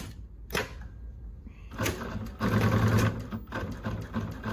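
A JUKI LU-2810A-7 direct-drive, walking-foot industrial lockstitch sewing machine, preceded by three sharp clicks. About two and a half seconds in it starts sewing through thick layered webbing, running at an even stitch rhythm. It eases off briefly and then runs on.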